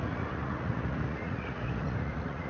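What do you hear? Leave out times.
Outdoor ambience on a bicycle ride: a steady low noise of wind and rolling.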